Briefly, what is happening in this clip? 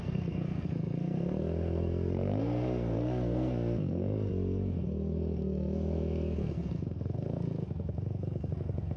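Off-road vehicle's engine running under throttle across sand dunes, mostly holding a steady pitch.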